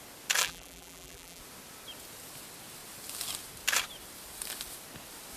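A rhinoceros grazing in dry grass: a few short, crisp tearing crunches as it crops the grass, one about half a second in and a cluster two and a half to four and a half seconds in.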